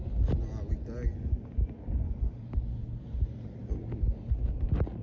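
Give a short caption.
A steady low rumble with scattered sharp knocks.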